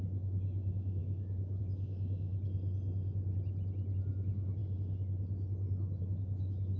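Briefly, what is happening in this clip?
Outdoor nest-cam ambience: distant birds calling and singing in short repeated trills throughout, over a steady low hum.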